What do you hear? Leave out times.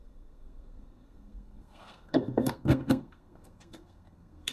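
A power cord being handled and plugged into a wall socket: light rustles and scattered sharp clicks.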